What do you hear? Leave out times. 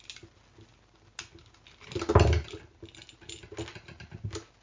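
Small scattered clicks and rustles of hands handling electrical wires and push-button switches.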